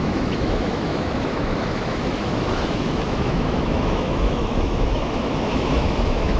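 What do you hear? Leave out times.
Ocean surf washing against a rocky shore, with heavy wind buffeting the microphone.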